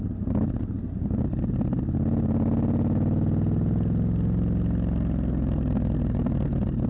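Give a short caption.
Triumph Scrambler 1200 XC's 1200 cc parallel-twin engine running in city traffic.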